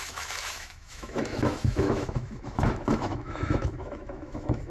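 Metal collector's tin being handled and worked open: scattered light taps, clicks and scrapes.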